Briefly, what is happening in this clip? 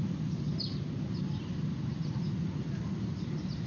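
Outdoor ambience.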